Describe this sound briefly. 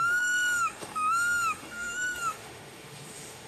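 A baby monkey crying.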